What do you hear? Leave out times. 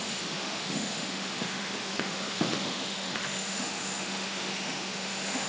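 Building-site noise: a steady machinery hum under a constant hiss.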